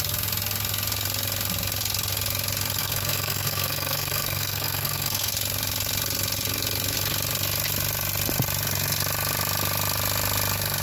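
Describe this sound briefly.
Mamod MM1 toy steam engine running steadily, its small oscillating cylinder chuffing under a continuous steam hiss.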